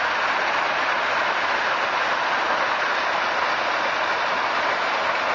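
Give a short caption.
Small mountain waterfall and cascading creek rushing over boulders: a steady, unbroken sound of falling water.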